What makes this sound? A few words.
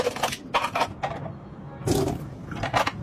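tap water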